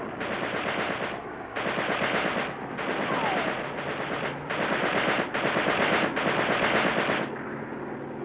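Automatic weapon fire in about six rapid bursts, each lasting about a second, stopping about seven and a half seconds in.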